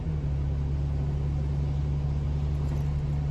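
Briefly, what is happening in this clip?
A vehicle driving along a road, heard from inside the cab: a loud, steady low engine drone with road noise.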